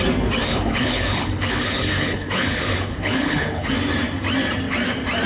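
Cordless drill whirring in short, repeated spurts of the trigger, about two a second, with its bit working into a metal door frame.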